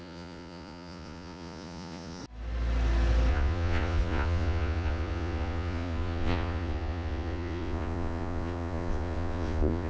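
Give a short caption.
A tractor's engine runs as it pulls a manure spreader away.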